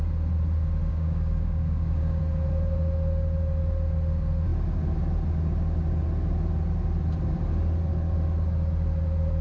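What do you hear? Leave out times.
Bobcat tracked skid steer's diesel engine running steadily under load while its hydraulic drive head turns a helical pier into the ground, with a whine that comes and goes.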